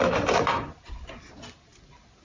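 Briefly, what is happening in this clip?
Handling noises of a tablet and its packaging: scattered light taps, clicks and short rustles.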